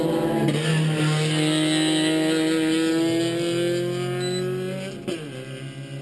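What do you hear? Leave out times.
Race car engines passing close by the stalled car, heard from inside its cabin.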